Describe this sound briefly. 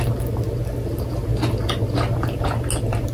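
Close-miked chewing of karaage, Japanese fried chicken dressed with mentaiko mayonnaise, with many small crisp crunches and wet mouth clicks, over a steady low hum.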